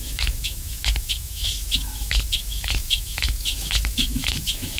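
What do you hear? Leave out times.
Hands kneading and pressing a bare foot's sole slicked with massage cream: a quick, uneven series of sticky, squelching skin-on-skin clicks and rubs, close to the microphones.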